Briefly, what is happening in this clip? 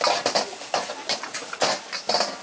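Metal ladle scraping and clacking against a wok in quick, irregular strokes as fried rice and noodles are stir-fried, over a steady sizzle of food frying on high heat.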